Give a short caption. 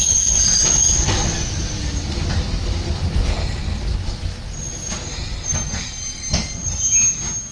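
Hakone Tozan Railway electric train running, heard from the front of the car: a steady low rumble with irregular clicks of the steel wheels over rail joints.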